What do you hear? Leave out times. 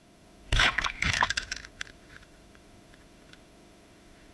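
Underwater recording.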